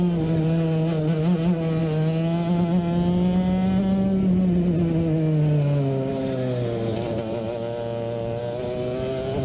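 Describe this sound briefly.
Racing kart's two-stroke engine heard onboard at full race pace, its note rising and falling as the driver lifts for corners and accelerates out.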